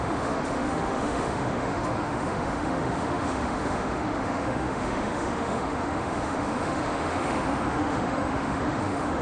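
Steady rushing hum of an indoor ice rink's air-handling and refrigeration machinery, a constant low drone with no breaks.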